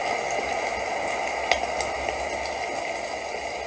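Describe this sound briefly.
Steady rain: an even hiss with scattered sharp ticks of drops.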